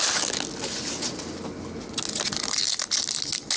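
Foil wrapper of a 2012 Topps Chrome football card pack crinkling and tearing as it is ripped open by hand: a burst of crinkling at the start, then a denser run of tearing and crinkling from about halfway.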